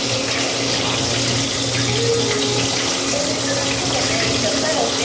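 Floured fish pieces frying in hot oil in a covered frying pan: a steady sizzling hiss, with a low steady hum underneath.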